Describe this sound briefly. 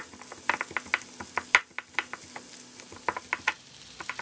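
Wooden pestle pounding and mashing cooked white beans in a wooden bowl.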